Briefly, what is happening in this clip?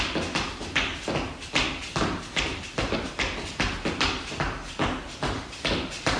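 Footfalls of two people jogging in place on a hard floor.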